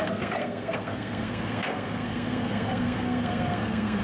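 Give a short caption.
CAT 320C hydraulic excavator's diesel engine running steadily.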